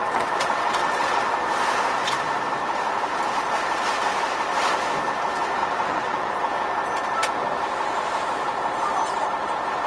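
Storm wind and driving rain battering a parked semi truck's cab, heard from inside: a steady roar with scattered sharp ticks of rain striking the glass.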